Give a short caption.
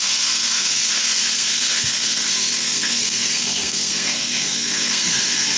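A loud, steady rushing noise that swells just before and slowly eases off, with a faint steady hum beneath it.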